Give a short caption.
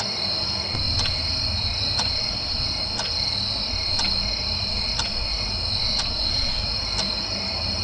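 Crickets trilling steadily at a high pitch.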